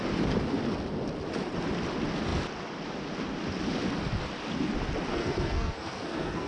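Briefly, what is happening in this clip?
Rushing river water, with wind buffeting the microphone.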